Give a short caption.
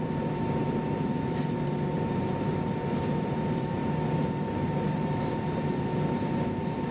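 Airbus A320's IAE V2527 turbofan engines at taxi power, heard from inside the cabin over the wing as the airliner rolls along the taxiway: a steady loud drone with a steady high whine over it.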